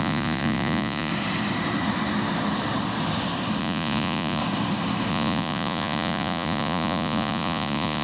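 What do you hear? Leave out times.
New Holland CR7.90 combine harvester running at full work while cutting wheat.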